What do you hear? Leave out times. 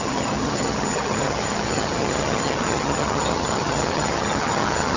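Crickets chirping in a steady, finely pulsed high trill, with a few faint short chirps underneath.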